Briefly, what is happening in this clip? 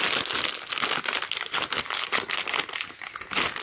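Plastic packaging crinkling and rustling as a white plastic mailer and a clear plastic bag are handled and pulled open by hand.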